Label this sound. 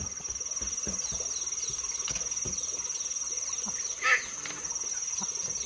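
chicken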